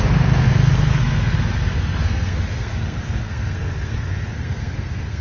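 A low rumble, loudest at the start and fading away over a few seconds.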